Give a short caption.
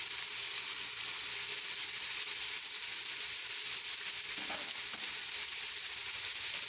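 Chicken pieces with onion frying in oil in a pot, with a steady sizzling hiss. A wooden spoon stirs them and knocks lightly against the pot a few times.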